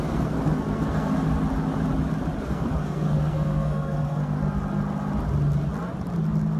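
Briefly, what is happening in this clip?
2013 Scion FR-S's 2.0-litre flat-four, fitted with an unequal-length header and a TRD exhaust, running near the redline at full throttle, heard inside the cabin.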